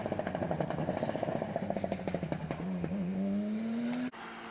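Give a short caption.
Rally cars accelerating hard past on a tarmac stage, one after another: each engine revs up, drops back at a gear change, and climbs again. The sound switches suddenly from one car to the next a few times.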